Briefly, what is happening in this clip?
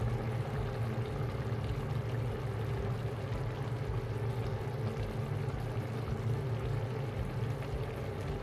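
Pot of bottle gourd (upo) and chicken simmering in its broth: steady bubbling and hiss over a constant low hum.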